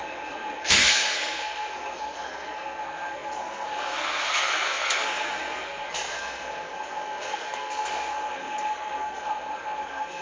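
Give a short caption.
Festoon cable trolleys rolling along a steel track, a steady rolling rumble with a faint steady whine.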